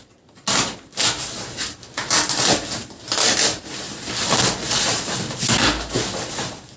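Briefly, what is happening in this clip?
Woven plastic sack wrapping and plastic packing straps being cut with a blade and torn open by hand from a cardboard carton.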